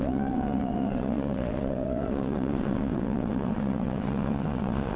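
Steady loud rush of wind and track noise from a roller coaster train in motion, heard at an action camera worn on a rider's wrist. Over it a rider lets out one long, wavering "ooh" during the first two seconds.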